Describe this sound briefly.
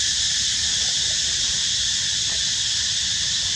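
Steady, high-pitched chorus of insects that holds without a break, with a few faint clicks scattered here and there.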